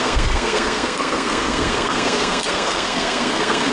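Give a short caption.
Small creek running steadily over stone into a man-made pool: an even rush and trickle of water.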